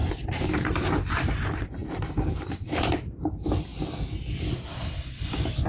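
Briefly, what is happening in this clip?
Paper record inner sleeves rustling and crinkling as they are handled, in stretches of rustle broken by sharp crackles.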